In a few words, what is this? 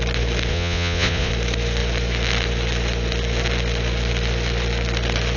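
welding arc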